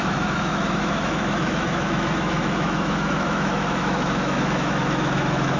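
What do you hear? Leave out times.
John Deere 8220 tractor's six-cylinder diesel engine running steadily.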